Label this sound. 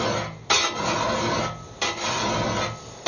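file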